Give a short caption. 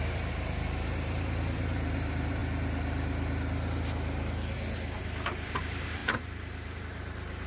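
2006 Dodge Charger's 2.7-litre V6 idling steadily.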